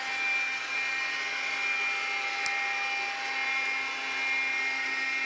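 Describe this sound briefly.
iRobot Scooba floor-washing robot running as it washes a wet tiled floor: a steady motor whir and whine made of several held tones over a hiss, wavering slightly in level as it moves.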